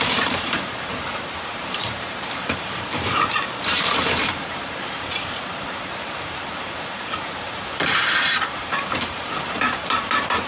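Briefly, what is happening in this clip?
Metal scraping strokes.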